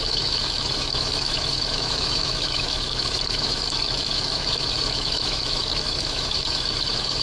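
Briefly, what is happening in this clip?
Steady trickle of running water, an even hiss with no breaks.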